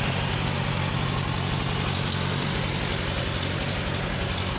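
A vehicle engine running at a steady speed: a constant low hum under an even rush of broader noise.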